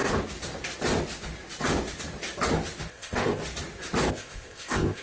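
One person jogging on the spot on a foam floor mat and kicking to belt height: feet landing, with the swish of legs and trousers, in an even beat of about one stroke every 0.8 seconds.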